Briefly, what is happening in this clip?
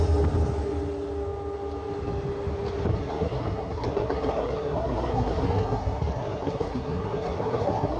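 WDP4D diesel locomotive sounding its horn as it runs through.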